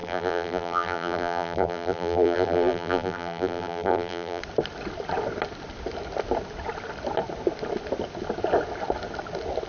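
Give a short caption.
Underwater sound picked up by a submerged camera: a steady muffled wash with scattered sharp clicks and crackles.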